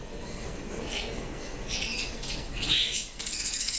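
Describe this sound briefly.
Budgerigars chattering, with many short high chirps and squawks coming one after another throughout.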